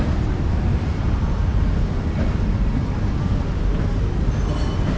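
Steady low background rumble of a large, nearly empty shopping mall hall.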